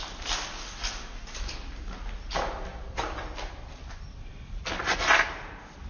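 Footsteps on a gritty, debris-covered floor in a bare concrete room, irregularly spaced, with a longer, louder scuff about four and a half seconds in.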